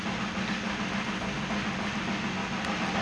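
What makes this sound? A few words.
brass band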